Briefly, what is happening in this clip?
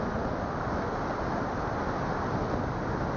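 Steady rush of wind over the onboard camera's microphone of an FPV model aircraft in flight, with no distinct motor tone standing out.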